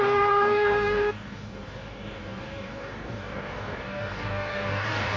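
Racing motorcycle engines at high revs. A steady, high engine note cuts off abruptly about a second in, leaving a quieter low engine hum that grows louder near the end as the next bike approaches.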